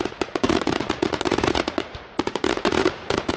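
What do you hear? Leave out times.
Daytime aerial fireworks bursting.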